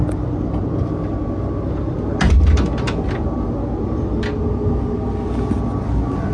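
Steady low hum of onboard machinery, with a single heavy thump and a quick run of clicks about two and a half seconds in.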